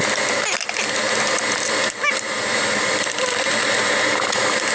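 Scattered clicks, taps and rustles of hands handling a plastic power-inverter case as it is closed up and its battery cable terminals are fastened.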